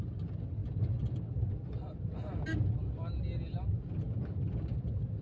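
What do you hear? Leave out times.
Steady low rumble of a small Suzuki car's engine and tyres, heard from inside the cabin while it drives along a road.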